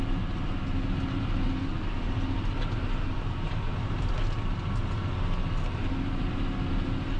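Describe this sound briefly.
John Deere 6530 tractor's diesel engine running steadily under ploughing load, heard from inside the cab.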